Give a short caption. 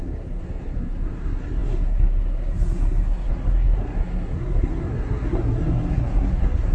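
Engine and road noise heard from inside a moving road vehicle: a steady low rumble.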